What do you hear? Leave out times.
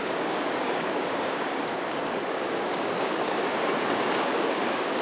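Ocean surf: waves breaking in a steady rushing wash.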